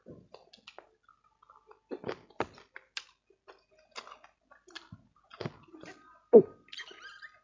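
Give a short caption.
Close-up eating sounds: wet chewing and lip smacks while eating fish and rice by hand, with soft squishes of rice being mixed by fingers on the plate.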